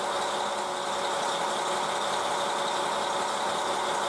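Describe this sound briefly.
JNR-built KiHa 40 diesel railcar's engine idling steadily while standing at a platform.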